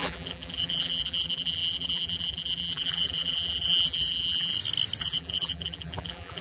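Radiascan-701A handheld dosimeter's beeper sounding one steady high beep that starts about half a second in, breaks into quick beeps near the end and then stops. Brief rustles of dry leaves are heard around it.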